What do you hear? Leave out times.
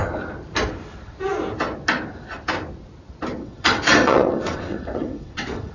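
Hand screwdriver tightening the hinge screws on a steel cabinet door: scattered clicks and light metal knocks.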